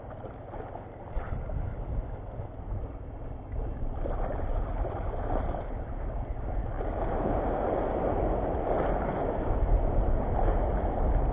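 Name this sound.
wind and waves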